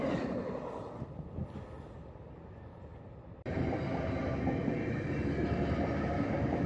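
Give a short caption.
Amtrak Coast Starlight's horn sounding two long blasts.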